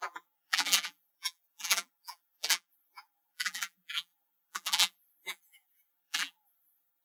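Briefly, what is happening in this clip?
Hard plastic coffee-machine parts clatter as they are set down in a plastic tub, a dozen or so sharp knocks.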